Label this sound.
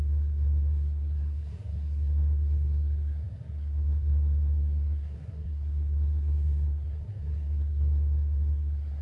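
boat engine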